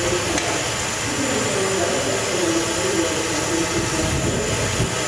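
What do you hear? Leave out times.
Pyrolysis gas burning in a pyrolysis furnace at its pilot jets: a steady, loud combustion roar with a wavering low rumble, mixed with the running plant.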